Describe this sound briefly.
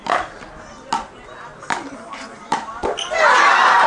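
Road tennis rally.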